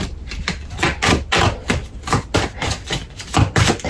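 A tarot deck being handled and shuffled in the hands: a quick, irregular run of light card clicks and flicks as cards are worked through the deck and drawn.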